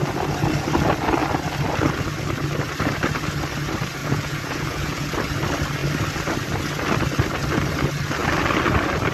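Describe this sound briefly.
Motorboat under way on open water: a steady low engine hum under a loud rushing of wind and water, with irregular louder bursts of splashing as the hull runs through choppy water.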